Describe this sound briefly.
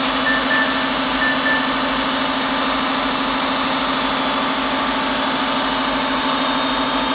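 Semi-automatic rubber press machine running: its motor and hydraulic pump give a steady mechanical hum with a constant low tone.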